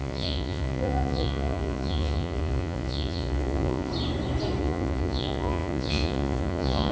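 A bird chirping over and over, a short falling chirp about once a second, over a steady low background rumble.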